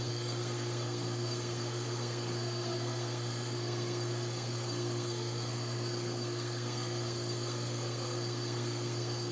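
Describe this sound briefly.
A 3 kW induction heating power supply running at about 2.5 kW: a steady machine hum with a low drone and a few steady higher tones that do not change.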